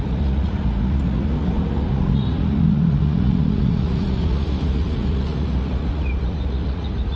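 Steady urban traffic rumble with wind on the microphone. A motor engine hums louder as it passes, about two and a half to three and a half seconds in.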